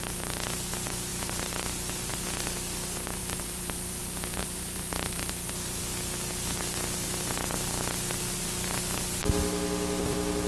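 Steady electrical hum and hiss with scattered small clicks and crackles. Near the end a sharp click, after which the hum changes to a different set of steady tones.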